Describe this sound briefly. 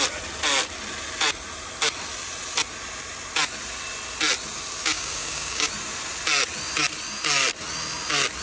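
Metal engine parts clicking and knocking as crankshaft main bearing caps and their bolts are set into an aluminium engine block.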